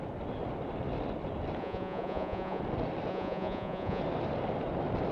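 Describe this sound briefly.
Steady rush of wind buffeting the microphone of a camera on a moving mountain bike, mixed with the tyres rolling over a dirt trail.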